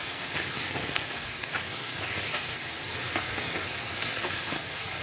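Steady hiss and crackle of an old film soundtrack, with one sharper click near the end.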